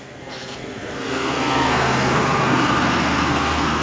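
School bus driving up and passing close by: its engine hum and tyre rush grow louder over the first second or so, then stay loud and steady.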